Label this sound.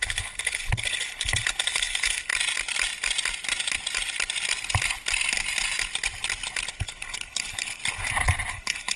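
paintball marker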